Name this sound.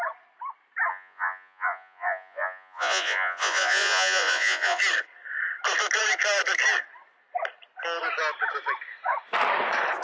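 dog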